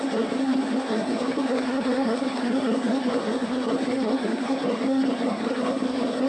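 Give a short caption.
Metal lathe spinning a boring bar between chuck and tailstock centre, taking a boring cut through a small engine cylinder, with a steady hum and a bit of vibration.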